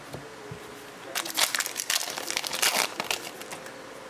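Foil wrapper of a Topps Fire trading card pack crinkling and tearing as the pack is opened by hand, in a dense burst starting about one and a half seconds in and lasting about two seconds.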